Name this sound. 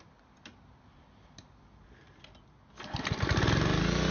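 lawn mower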